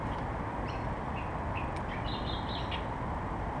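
Birds chirping in short calls over a steady low background rumble of outdoor noise.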